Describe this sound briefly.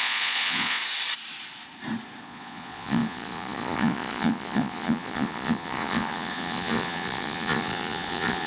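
Steam locomotive 6233 Duchess of Sutherland, an LMS Princess Coronation class 4-6-2: a steady hiss of steam.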